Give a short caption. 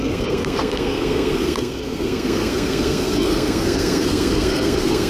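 Steady rushing of water pouring through a dam's outlet gate into the river below.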